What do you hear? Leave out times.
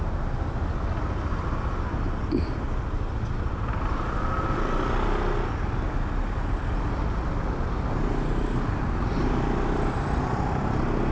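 Riding noise from a Kymco Xciting S400i maxi-scooter in slow city traffic: steady wind and road noise with the engine running underneath.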